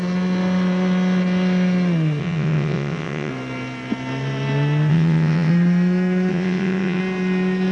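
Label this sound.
model airplane engine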